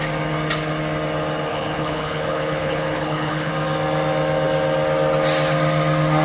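Rulong overhead router's spindle motor running steadily while idle, not yet cutting. There is one short click about half a second in and a brief hiss near the end.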